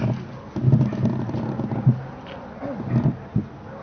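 A dog growling in rough, low bursts while it grips a bite sleeve and is driven by the helper in protection work. Two sharp sudden sounds stand out, about two seconds in and near the end.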